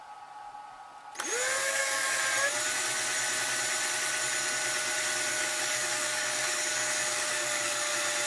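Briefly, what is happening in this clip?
Cordless drill running steadily as it drills through a clear plastic canopy part, in two runs.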